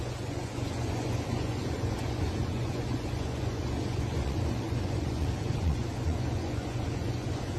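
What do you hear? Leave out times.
Steady noise of a car driving, heard from inside the cabin: the engine runs and the tyres hiss on a rain-soaked, flooded road.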